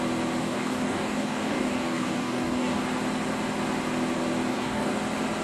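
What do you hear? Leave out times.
A steady mechanical hum from a running motor.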